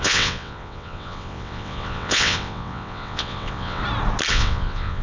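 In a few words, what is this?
airsoft pistol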